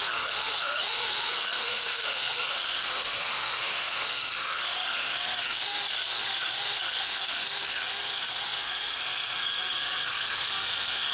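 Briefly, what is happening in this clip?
Handheld cordless drill running under load, driving the valve installation tool's screw to raise the valve and cage assembly into the valve port. A few clicks come as it engages.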